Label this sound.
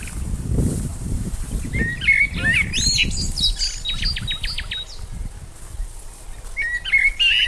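bird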